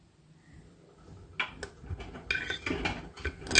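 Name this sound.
washing machine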